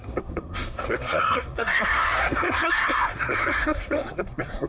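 People's voices yelling and laughing in short rapid bursts, going higher and louder for about a second and a half around one and a half seconds in.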